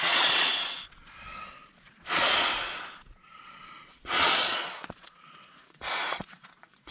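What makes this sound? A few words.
breath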